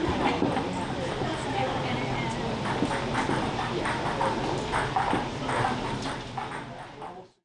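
Club audience chatter with scattered claps and shouts after the band has stopped playing, fading out just before the end.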